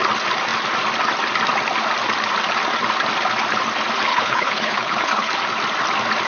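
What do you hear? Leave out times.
Forest stream running, a steady, even babble of flowing water.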